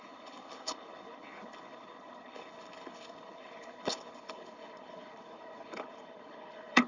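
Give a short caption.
Hands handling a plastic-wrapped part and small tools: scattered sharp clicks and knocks, about fifteen in all.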